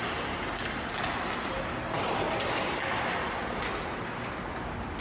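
Ice hockey game play in a rink: a steady wash of rink noise broken by several sharp knocks and clacks of sticks, puck or boards, a cluster of them in the middle and one more near the end.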